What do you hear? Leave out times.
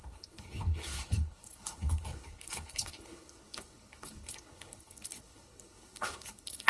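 Knife cutting through a baked gratin in a round metal pan: soft squishing and crunching of the crust, with light clicks and scrapes of the blade against the pan.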